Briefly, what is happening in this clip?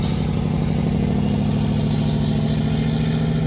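Off-road trial truck's diesel engine working hard at steady high revs as the truck climbs a steep bank.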